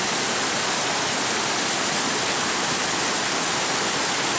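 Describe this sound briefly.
Snowmelt creek cascading over logs and rocks: a loud, steady rush of whitewater.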